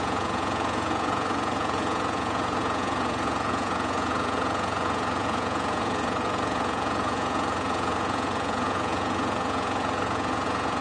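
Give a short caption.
Super 8 film projector running: a steady mechanical whirr and clatter from the film transport, unchanging throughout.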